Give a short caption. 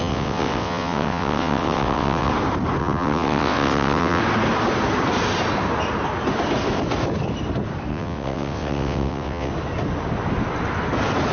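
Autorack freight cars rolling past on yard track: steady wheel-on-rail noise with a clickety-clack of wheels over rail joints.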